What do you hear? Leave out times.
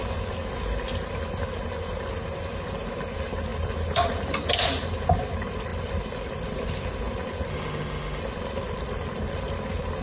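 Pot of tomato-and-vegetable sauce simmering quietly on a gas stove.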